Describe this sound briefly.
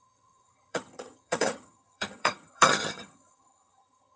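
Metal kitchenware clattering.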